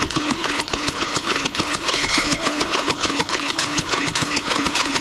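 Battery-powered multi-barrel toy dart blaster firing continuously, its motor running steadily under a rapid train of clicks as it feeds foam darts from a belt.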